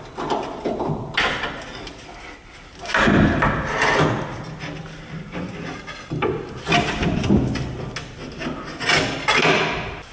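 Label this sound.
hammer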